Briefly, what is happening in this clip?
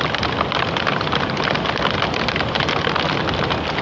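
Steady rain falling on water and reeds: a continuous hiss made of many separate drop hits.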